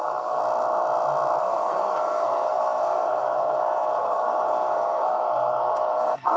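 A steady, continuous buzz over hiss from the loudspeaker of an XHDATA D-808 shortwave radio tuned to 15730 kHz. It is one of the new Russian 'Buzzer' signals on frequencies ending in 730, which the listener says might instead be over-the-horizon radar. About six seconds in it cuts out for a moment and returns as a rougher, louder hiss.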